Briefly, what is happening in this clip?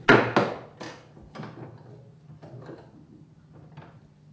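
Pieces of timber and hand tools being knocked and set down on a wooden workbench and bench hook.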